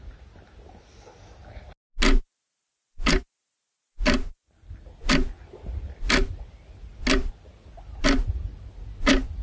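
Clock ticking, one tick a second, eight ticks starting about two seconds in, over a low steady rumble.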